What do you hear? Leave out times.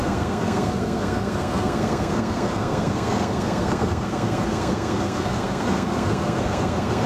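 Steady road noise inside a 2011 VW Tiguan SEL 4Motion cruising at highway speed: an even tyre rumble and cabin hum from its 18-inch wheels on concrete pavement, with no sudden events.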